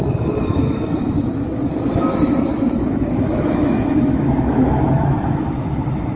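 A tram running on its rails: a steady, loud rumble with faint high whining tones over it.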